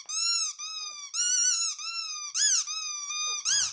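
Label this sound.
squeaky toy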